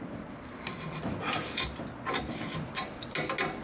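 Thread tap being turned by hand with an adjustable wrench in a bushing in a gyrocopter rotor hub bar: scattered metallic clicks and scraping creaks as the tap cuts and the wrench shifts on it, the loudest about one and a half seconds in and again a little after three seconds.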